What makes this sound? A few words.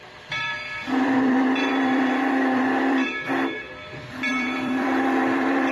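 steam whistle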